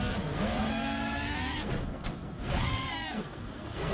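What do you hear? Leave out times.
A motor revving up and down over and over.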